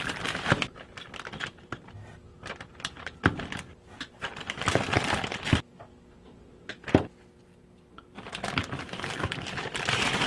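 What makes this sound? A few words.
plastic bag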